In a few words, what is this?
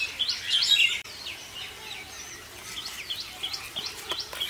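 bird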